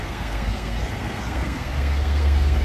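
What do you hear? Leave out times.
Brook water running over rocks and small cascades: a steady rushing hiss.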